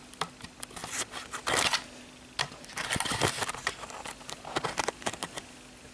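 Handling noise from a handheld camera: scattered light clicks and taps, with two louder rustling bursts about one and a half and three seconds in as the camera is swung around.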